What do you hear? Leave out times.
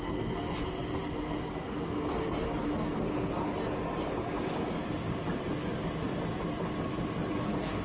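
Stockholm metro train heard from inside the car as it pulls out of a station and runs through the tunnel. A steady rumble of wheels and motors runs throughout, with a few louder clacks of the wheels over the track.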